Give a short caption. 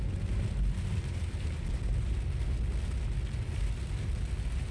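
Steady car engine and tyre rumble heard inside the cabin while driving on a wet road, with rain hitting the windscreen.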